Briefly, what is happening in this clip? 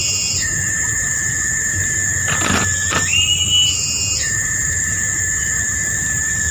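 Insect chorus.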